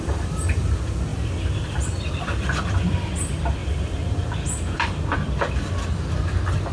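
Scattered light clicks and taps, the sharpest about four and a half seconds in. A faint short high bird chirp repeats about every second and a half over a low steady hum.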